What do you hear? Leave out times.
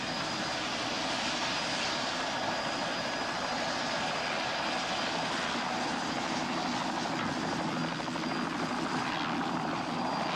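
Helicopter engine and rotor running steadily.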